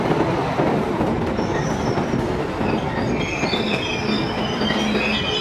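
London Underground Bakerloo line train of 1972 tube stock pulling into the station and braking. A dense rumble runs throughout, and high-pitched wheel and brake squeals join about a second in and grow stronger as the train slows to a stop.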